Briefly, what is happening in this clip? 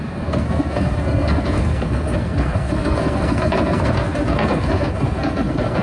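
Solaris Urbino 15 city bus heard from inside at the front while driving: steady engine and road noise.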